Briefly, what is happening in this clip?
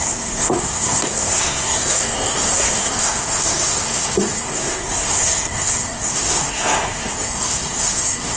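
A gloved hand kneading stiff dough in a glass bowl.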